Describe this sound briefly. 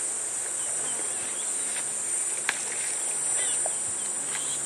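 Loud cicada chorus, a steady high-pitched drone, with flies buzzing close by and scattered bird chirps. Over it come small crackles and snaps of a giraffe feeding on acacia.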